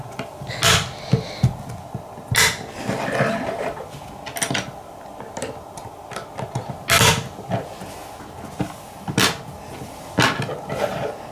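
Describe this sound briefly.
Plastic K'nex pieces snapping together and being set down on a wooden tabletop.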